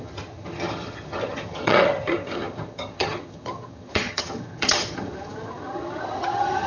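Scattered metal clunks and clicks from parts being handled and fitted, loudest about one and a half and four and a half seconds in. From about five and a half seconds in, a rising siren-like tone builds steadily.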